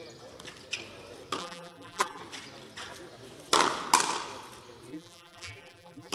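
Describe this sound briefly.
Frontenis rally.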